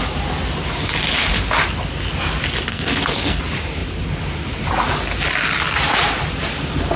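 African bush elephant tearing up long grass with its trunk and chewing it at close range. The sound comes in a few separate bursts of rustling and ripping about two seconds apart.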